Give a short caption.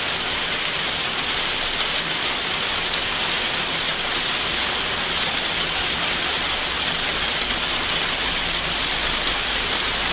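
Steady rainfall: an even, unbroken hiss.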